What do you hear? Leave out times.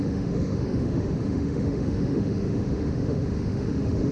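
Wakesurf boat's engine running steadily underway, with water rushing and wind buffeting the microphone.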